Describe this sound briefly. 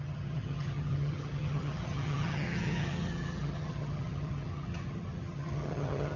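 Street traffic.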